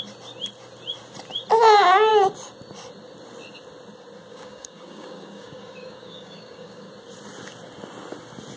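A seven-week-old baby cooing once, a wavering, drawn-out vowel of just under a second, about a second in. Several faint, short, high rising chirps come just before it.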